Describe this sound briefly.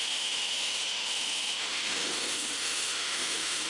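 Handheld electric angle grinder with a 60-grit flap disc running without a break, sanding down the edge of a clear plastic motorcycle windshield: a steady gritty rasp over the motor's whine, which wavers up and down in pitch.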